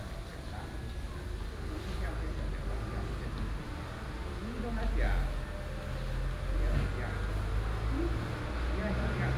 Small village, Small village market area, traffic sound, Binaural recordings, Sony PCM D100+ Soundman OKM II